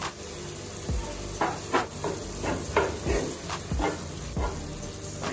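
Minced meat sizzling in a cast-iron skillet while a wooden spoon stirs it. From about one and a half seconds in there is a quick run of scraping strokes against the pan.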